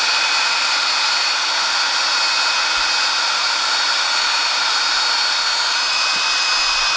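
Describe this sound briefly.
Handheld electric air pump running steadily, blowing air into an inflatable camping mat through its valve: an even whirring with a thin high whine over it.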